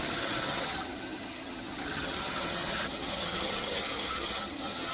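Wire wheel on a bench grinder spinning with a rusty steel drill chuck pressed against it: a steady motor hum under a loud hiss of wire brushing on metal as the rust is stripped off, the level dipping slightly now and then.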